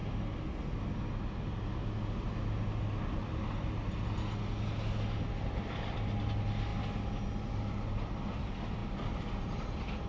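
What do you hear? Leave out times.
Steady airport apron noise.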